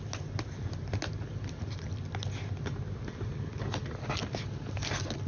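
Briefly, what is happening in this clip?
Cats biting and chewing thin, fibrous strands of a shreddable CIAO stick treat.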